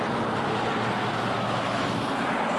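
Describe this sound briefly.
Commercial jet airliner landing.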